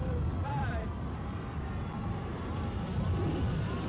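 A steady low rumble with a voice faintly heard over it, and a brief thin high tone in the middle.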